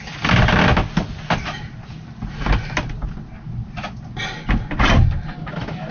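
Hands handling small plastic tank-level sensors against the side of a plastic holding tank: scattered rustles and light knocks, the loudest knock about five seconds in.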